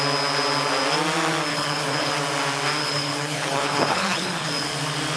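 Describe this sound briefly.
MikroKopter hexacopter's electric motors and propellers whining as it flies, heard from aboard the craft, the pitch rising and falling together as the motor speeds change.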